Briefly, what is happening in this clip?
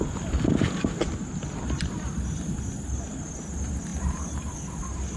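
Steady high insect drone.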